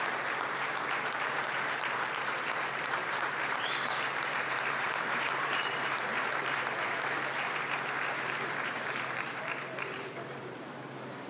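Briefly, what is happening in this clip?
Large audience applauding steadily.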